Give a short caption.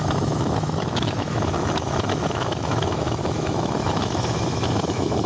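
Honda ATV engine running steadily under way, with wind noise on the microphone.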